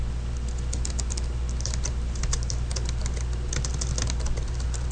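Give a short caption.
Computer keyboard being typed on, keystrokes coming in irregular runs of quick clicks, over a steady low hum.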